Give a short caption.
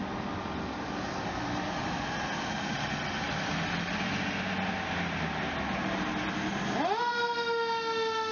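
Seagrave fire engine rumbling past.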